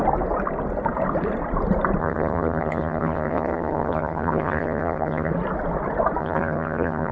Meramec River, Valley Park, Missouri, USA - Meramec River Valley Park
Hydrophone recording of Meramec River at Valley Park
Missouri, United States